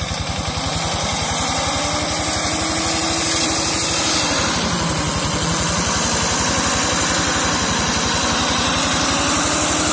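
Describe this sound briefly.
Single-cylinder diesel engine of a walk-behind hand tractor running hard while it drives a brush-slasher mower through undergrowth.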